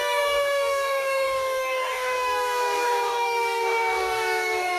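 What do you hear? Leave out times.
Secomak CS8 nuclear-warning siren on its weekly test, fairly loud.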